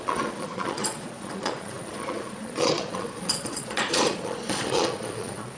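Dressmaking scissors snipping through fabric: a series of irregular, crisp snips as the steel blades close on the cloth, several in quick succession around the middle.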